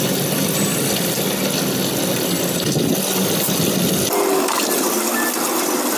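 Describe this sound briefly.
Water poured out of a metal cooking pot, splashing onto a concrete roof.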